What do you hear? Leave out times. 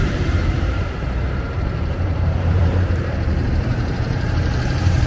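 Road traffic passing close, classic cars and vans among it, with engines running steadily at low speed.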